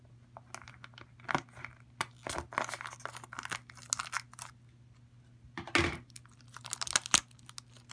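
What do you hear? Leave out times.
Thin plastic packaging being handled and peeled open: crinkling and tearing of a plastic bag wrapped around a lump of putty, mixed with clicks of a hard plastic container. The sound comes in irregular bursts of crackles with short pauses between them.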